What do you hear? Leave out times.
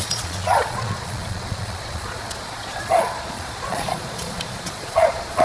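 A heavy tow chain clinking and rattling as a dog moves on it, with several short whines from the dog that fall in pitch.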